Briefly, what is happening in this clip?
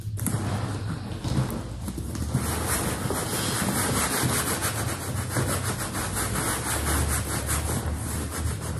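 A sock-covered hand rubbing oil leather conditioner into a pebbled leather handbag.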